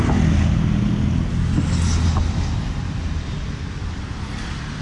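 Street traffic: a vehicle's engine hum swells loudest in the first couple of seconds, then fades away, with a single light click about two seconds in.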